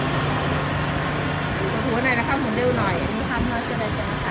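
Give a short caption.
Voices talking in the background over a steady low hum.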